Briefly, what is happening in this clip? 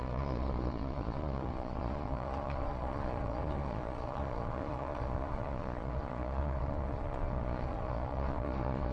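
Wind rushing over a GoPro riding on a moving e-bike, with rolling noise and a faint steady hum of a few tones underneath.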